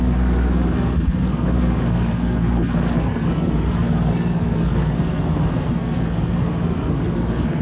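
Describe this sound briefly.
Jet ski engine running at speed, with water rushing past the hull and wind on the microphone.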